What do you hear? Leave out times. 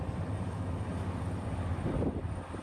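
Heavy excavator's diesel engine running at work, a deep steady drone that drops and picks up again several times as the load changes. A few short knocks and clanks sound over it.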